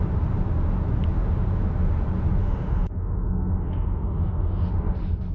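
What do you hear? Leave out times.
Cabin noise of a third-generation Nissan X-Trail at about 80 km/h on studded winter tyres: a steady low hum from the tyres coming through poorly insulated wheel arches.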